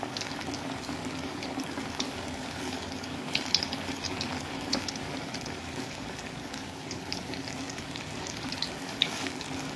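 A block of tofu deep-frying in hot oil in a small wok: a steady sizzle with scattered crackles.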